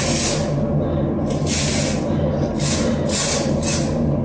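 A got2b aerosol hairspray can spraying onto the hair in four short hissing bursts.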